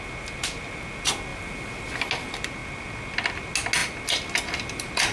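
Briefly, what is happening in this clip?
Scattered light metallic clicks and taps as screws are turned by hand to fasten a CPU cooler's mounting bracket to the AMD backplate.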